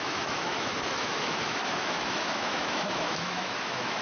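Steady rushing hiss, even and unbroken, like running water or wind in the forest, with a couple of faint ticks of footsteps on the leaf-covered trail.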